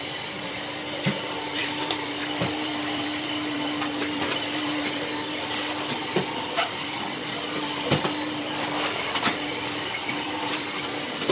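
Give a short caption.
Stick vacuum cleaner running steadily over the floor, a constant motor hum and airflow hiss with scattered sharp clicks and knocks.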